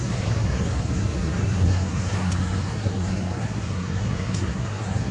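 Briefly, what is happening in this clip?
Steady low rumbling background noise, with a few faint short high ticks scattered through it.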